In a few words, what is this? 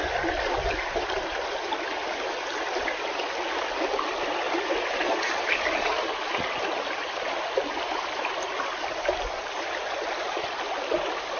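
river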